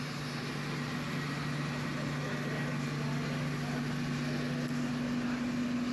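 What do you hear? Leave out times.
Train standing at a station platform, its equipment humming steadily in two low tones.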